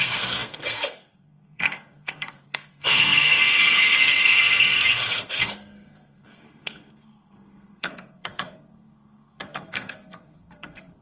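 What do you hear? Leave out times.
Electric drill with a 3/16-inch bit boring through sheet steel, enlarging 1/8-inch pilot holes into plug-weld holes.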